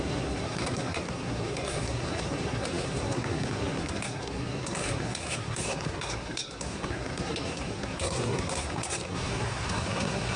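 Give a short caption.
Metal spoon scraping and clinking against a steel bowl and a cooking pot.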